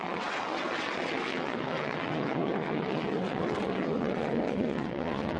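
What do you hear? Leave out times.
Panavia Tornado's twin RB199 turbofan jet engines in flight: loud, steady jet noise.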